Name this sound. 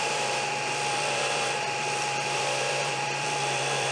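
disc sander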